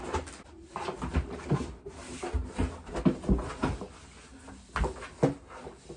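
Large cardboard shipping box being opened by hand: the flaps are pulled back and the carton creaks and thumps in irregular knocks.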